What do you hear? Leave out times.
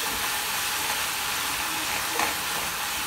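Chopped tomatoes and onions sizzling in a steel kadai.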